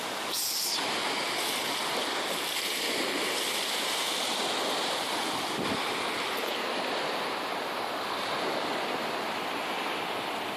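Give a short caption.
Sea surf washing onto a sandy beach with wind blowing across the microphone: a steady rushing noise with a few brief louder moments.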